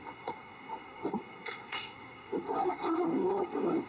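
Piston ring being worked off its groove on an engine piston by hand: a few sharp metallic clicks, then about a second and a half of scraping and rubbing.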